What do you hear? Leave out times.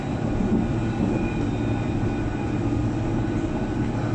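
London Underground District line train running between stations, heard from inside the carriage.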